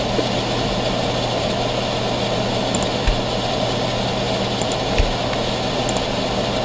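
Steady low hum and background noise with a few faint short clicks and soft knocks.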